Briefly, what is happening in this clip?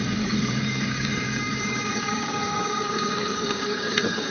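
Stepper motors of a Sainsmart 3018 PROVer desktop CNC router driving its axes in a homing move: a steady high whine with lower hum tones, after the motors have wound up to speed.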